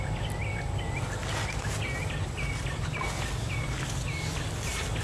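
A small animal repeating a short chirp about three times a second, with a few light clicks about one and a half seconds in and a sharp knock at the very end.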